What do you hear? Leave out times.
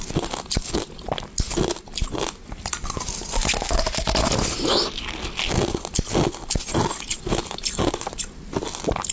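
Close-miked biting and chewing of a clear block of ice: a continuous run of crisp cracks and crunches.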